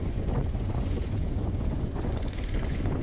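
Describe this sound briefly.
Motorboat engine running steadily under a low rumble.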